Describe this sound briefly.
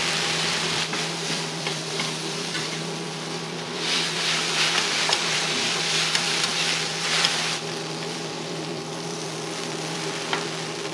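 Yakisoba noodles sizzling on a flat iron teppan griddle while metal spatulas scrape and click against the griddle.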